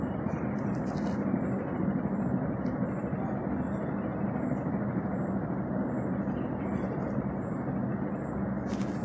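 Steady low mechanical rumble with a faint hum.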